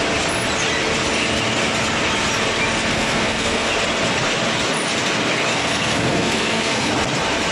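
Horizontal cardboard baler's inclined chain infeed conveyor running as it carries loose cardboard up into the machine, giving a steady metallic clatter and rattle.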